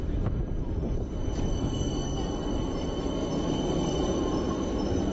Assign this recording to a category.
Sound effects > Vehicles